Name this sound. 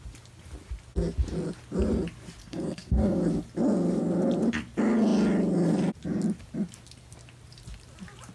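puppy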